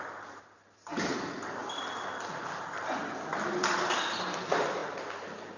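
Table tennis rally: the celluloid ball clicking sharply off the bats and table, the loudest strokes about four and almost five seconds in.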